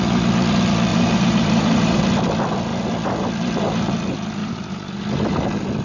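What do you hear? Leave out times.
1959 Nimbus motorcycle's air-cooled inline-four engine running loud and steady just after it has been got going again, its level dipping and picking up a couple of times.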